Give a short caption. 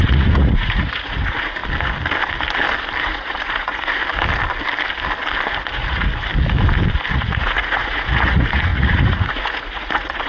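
Mountain bike rolling over a loose gravel track: a steady crunch and rattle of tyres on stones and the bike jolting.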